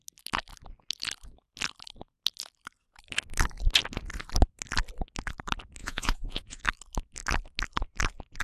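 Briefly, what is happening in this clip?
Close, wet mouth sounds into a binaural microphone: rapid tongue clicks, lip smacks and sucking.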